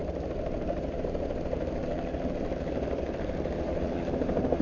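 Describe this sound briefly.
Light turbine helicopters running steadily: the whine of the turbines and the beat of the rotors as one helicopter hovers low to land on the pad.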